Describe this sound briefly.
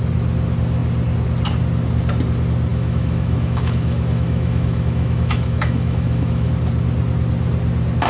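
A steady low mechanical hum throughout, with a few scattered light clicks and knocks.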